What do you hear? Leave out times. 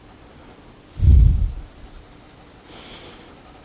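Graphite pencil shading strokes on drawing paper.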